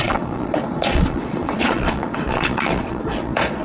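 Short, irregular clicks and taps of a USB cable and SATA-to-USB adapter being handled at a laptop's USB port, about seven light knocks spread over a few seconds.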